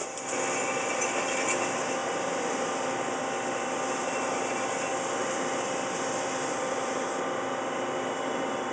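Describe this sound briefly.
Hwacheon Hi-Tech 200A CNC lathe running, its spindle turning a metal disc while a boring bar cuts the inside bore. It makes a steady machine whine with several held tones.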